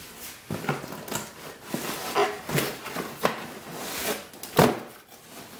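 Packaging handled in a large cardboard box: a series of rustles and knocks against the cardboard, the loudest thump about four and a half seconds in.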